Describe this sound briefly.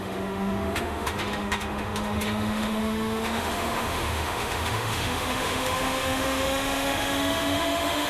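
Nissan Skyline R32 GT-R's single-turbo RB26 straight-six, running on low boost, heard from inside the cabin.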